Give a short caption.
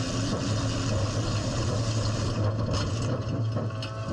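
Demolition derby car's engine running loud at fairly steady revs as the car is driven, heard from inside its stripped-out cabin. The engine's steady low hum sits under a dense mechanical din.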